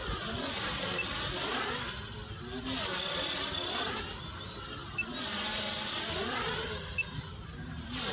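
Custom 450-size quadcopter's electric motors and propellers whirring, the pitch swelling and falling about every two seconds as the throttle changes through flips and rolls.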